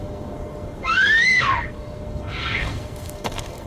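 A bird call: one loud pitched call about a second in that rises and then falls, followed by a fainter, shorter call near the end.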